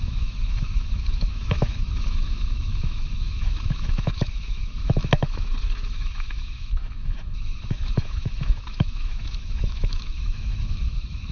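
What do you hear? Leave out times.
Mountain bike riding fast down a dirt trail: a steady low rumble of wind on the microphone and tyres on the dirt, with frequent knocks and rattles from the bike over bumps.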